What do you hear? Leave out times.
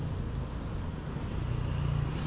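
Urban road traffic: a steady low rumble of cars.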